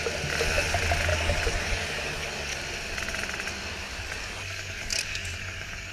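Go-kart engine running with a low rumble and wind noise on the onboard camera, growing quieter as the kart slows down.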